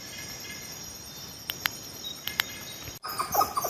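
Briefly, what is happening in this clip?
Night insects chirring steadily, with a couple of faint clicks.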